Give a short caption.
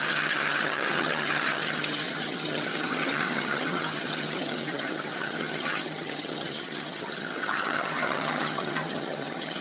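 Mucky fleece-wash water pouring out of a tipped stainless-steel wash tub and splashing onto a slatted drain tray. It starts suddenly at full flow and slowly tapers off as the tub empties.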